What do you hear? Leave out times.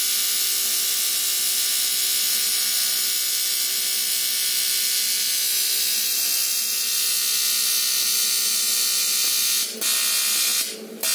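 AC TIG welding arc on a cast aluminium wheel at 150 amps.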